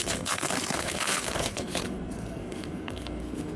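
A trading-card pack's foil wrapper being torn open and crinkled in the hands: a loud, dense crackling for about two seconds, then fainter scattered crinkles.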